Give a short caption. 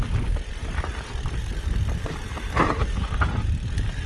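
Mountain bike descending a rocky trail: the tyres run over loose stones, with scattered clicks and rattles from the bike and a steady rumble of wind on the microphone.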